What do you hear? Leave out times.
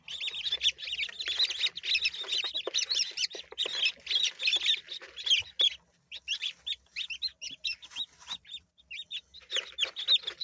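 Brahma chicks peeping in fast, shrill, continuous runs, broken by two short lulls, while they are being settled under a broody hen.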